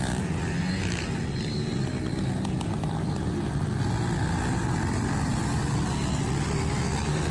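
Several small pit bike engines racing at once, their pitch rising and falling as the riders rev through a turn.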